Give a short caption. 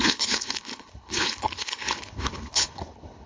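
Hands squeezing and kneading glossy slime with small foam beads mixed in: a quick run of wet crackles and pops from trapped air.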